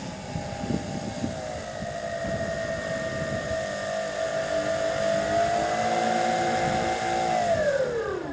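Twin engines of a radio-controlled scale model de Havilland DH.88 Comet running at low throttle while it taxis on grass. The pitch rises slightly, then falls away steadily near the end as the engines wind down.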